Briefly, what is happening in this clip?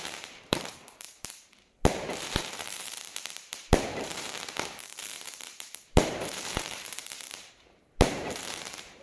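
Xplode Rap 9-shot fireworks battery firing.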